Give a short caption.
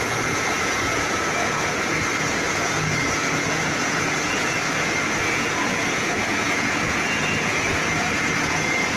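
Machinery of a breakfast-cereal extrusion production line running steadily: electric motors, a rotating drum and a conveyor giving a continuous mechanical noise with a low hum and a few thin high whines.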